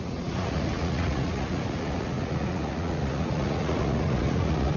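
Rough high-tide surf breaking on a beach: strong waves washing in as a steady rush that swells louder about a second in and again near the end.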